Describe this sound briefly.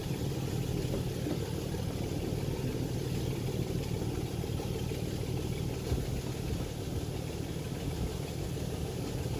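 Class 25 diesel locomotive D7612's Sulzer six-cylinder engine working steadily under power, heard from the train it is hauling, with the running noise of the train underneath.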